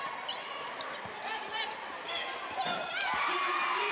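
A basketball bouncing on a hardwood court, a few short thumps, with short high sneaker squeaks over a murmur of voices in the gym. The voices grow louder in the last half-second or so.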